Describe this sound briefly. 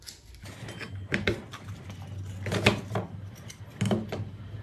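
Plywood panels being handled and set against each other on a cutting mat.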